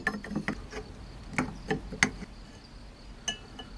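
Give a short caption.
Screwdriver, rusty screw and cast-iron parts of a mechanical coin bank clicking and clinking as the bank is unscrewed and taken apart by hand. The clicks and knocks come scattered.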